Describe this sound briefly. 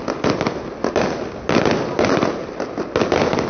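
Fireworks display.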